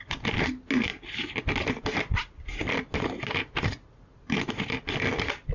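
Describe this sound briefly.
Plastic bottle's screw cap being twisted open and closed over and over: runs of quick clicks and scratchy crackling.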